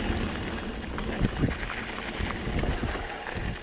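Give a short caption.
Wind rushing over the microphone with a low rumble and scattered knocks and rattles, as from a mountain bike ridden along a forest trail.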